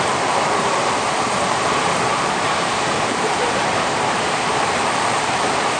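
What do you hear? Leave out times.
Cable car running downhill through a tunnel.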